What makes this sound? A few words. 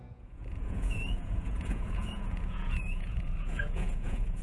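car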